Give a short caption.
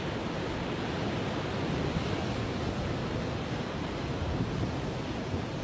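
Steady, even rushing roar of surf and water where lava pours off a sea cliff into the ocean.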